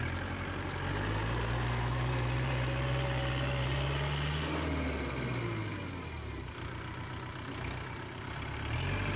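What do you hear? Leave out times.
Kubota tractor's diesel engine running a rear rotary tiller.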